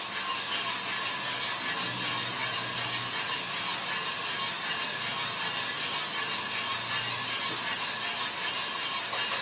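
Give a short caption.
A small drum coffee roaster running steadily mid-roast: coffee beans tumble in the rotating drum over the even noise of its motor and fan.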